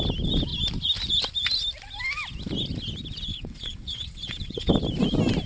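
A flock of ducklings peeping continuously in many short, high chirps, with one lower rising call about one and a half seconds in. A duller low noise comes in at the start and again about four and a half seconds in.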